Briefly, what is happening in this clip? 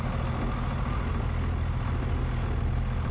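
Dodge pickup's 24-valve Cummins turbo diesel running as the truck slowly pulls a dump trailer.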